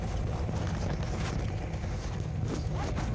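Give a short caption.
Scania OmniLink CL94UB city bus heard from inside the passenger cabin while driving: steady engine drone with tyre noise on the wet road.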